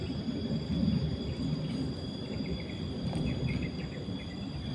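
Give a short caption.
Outdoor riverside ambience: insects shrill steadily on two high tones while birds chirp.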